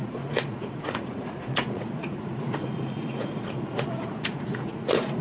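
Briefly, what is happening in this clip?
Close-up chewing of crisp raw vegetables: irregular crunches and wet chewing clicks.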